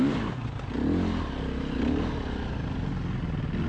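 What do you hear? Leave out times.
Four-stroke dirt bike engine running as it is ridden over a rough trail.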